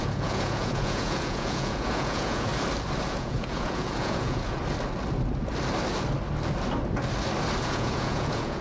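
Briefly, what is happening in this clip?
Heavy wind-driven rain pelting a vehicle's windshield and body in the storm winds of a tornado, heard from inside the cabin, surging and easing in gusts with a couple of brief lulls, over a steady low rumble.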